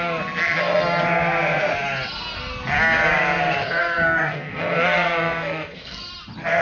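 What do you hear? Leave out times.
A flock of sheep bleating without a break, many calls overlapping and wavering in pitch, with a few short knocks among them.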